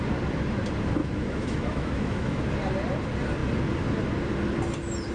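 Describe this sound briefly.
Interior of a 2009 NABI 40-SFW transit bus standing with its engine running: a steady rumble and hum.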